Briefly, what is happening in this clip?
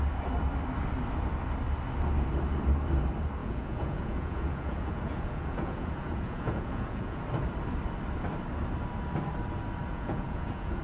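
JR Shikoku 8000 series limited express, with Toshiba GTO-VVVF drive, running at speed: a steady, loud rumble of wheels on rail, with a thin high whine that rises a little and comes and goes.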